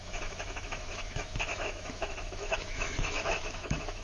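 Moonman P135 fountain pen's fine nib scratching quietly over notebook paper in quick handwriting strokes.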